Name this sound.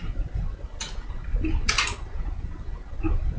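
keyboard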